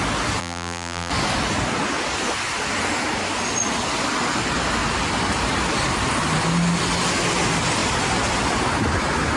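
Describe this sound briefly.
Street traffic on a wet avenue: a steady hiss of tyres on wet asphalt, swelling as cars drive past.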